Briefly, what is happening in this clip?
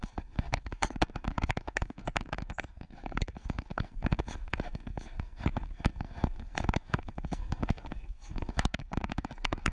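Camera on a running greyhound's collar clattering and thumping in a dense irregular stream of knocks, with her strides jolting it and wind rushing over the microphone.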